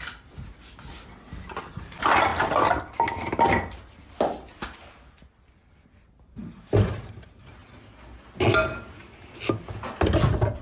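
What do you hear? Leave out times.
Split firewood knocking and clattering in a series of separate bursts as pieces are dropped and stacked into a brick stove's firebox.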